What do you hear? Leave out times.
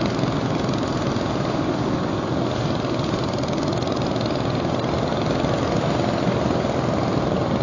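Diesel engines of large wooden fishing boats running steadily under way, mixed with the wash of rough sea at their bows.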